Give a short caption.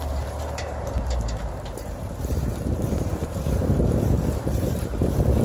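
Low rumbling wind noise on the microphone, with outdoor road noise as the camera moves along with the bicycle.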